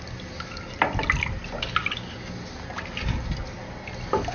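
Wooden spoon stirring water in a stainless steel pot: liquid sloshing and dripping, with a few short sharp knocks about a second in and near the end.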